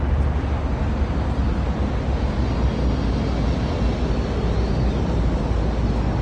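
Steady outdoor background rumble with a hiss, with a faint high chirp about five seconds in.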